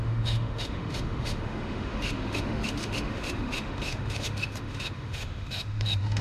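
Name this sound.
knife scraping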